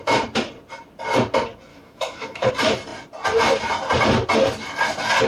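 Food being worked in a bowl: quick, irregular scraping and rubbing strokes, several a second, with a short pause about one and a half seconds in.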